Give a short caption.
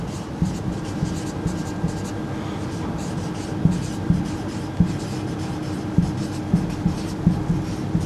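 Marker pen writing on a whiteboard: a run of short, irregular strokes and taps as a line of words is written out, over a faint steady hum.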